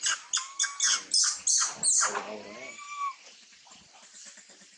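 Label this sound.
macaque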